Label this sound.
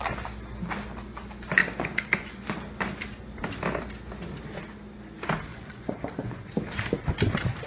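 dog claws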